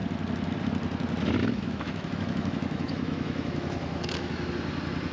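Quad (ATV) engine running steadily under throttle, a dense, even engine pulse.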